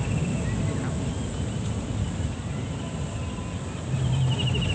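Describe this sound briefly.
Steady high-pitched insect drone, typical of crickets.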